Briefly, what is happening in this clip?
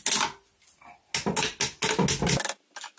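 A metal hose clamp being worked onto a sump pump's PVC discharge-pipe coupling and tightened with a screwdriver.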